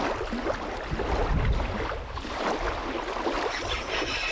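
Wind buffeting the microphone and small waves lapping the sandy shore, with a spinning reel being wound near the end as the lure is retrieved.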